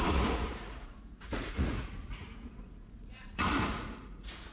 mettmann, kirchplatz, mittags
beladen eines getränkelastwagens, schritte auf kopfsteinpflaser, kirchglocken, mittags
- soundmap nrw
project: social ambiences/ listen to the people - in & outdoor nearfield recordings